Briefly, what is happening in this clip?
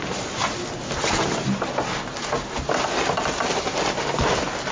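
Irregular rustling with light clicks and knocks as goats move about in straw bedding and on wooden boards.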